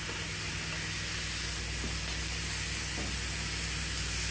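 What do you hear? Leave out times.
Steaks and sausages sizzling steadily on the hot plate of a George Foreman indoor-outdoor electric grill as the steaks sear, with a couple of faint taps of metal tongs.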